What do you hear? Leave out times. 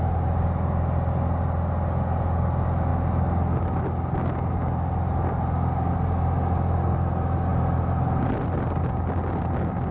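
Light airplane's piston engine and propeller running steadily at cruise, heard inside the cockpit as a loud, even drone.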